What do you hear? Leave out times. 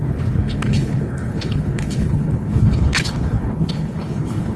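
Footsteps and small clicks of a handheld phone while walking on pavement, over a steady low rumble.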